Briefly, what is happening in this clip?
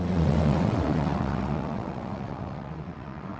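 A car passing by on the road.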